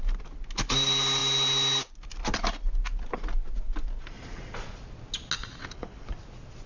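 A cordless power tool whirrs steadily for about a second, running out a water pump bolt. It is followed by scattered light clicks and taps of hand tools on metal, with one sharp click near the end.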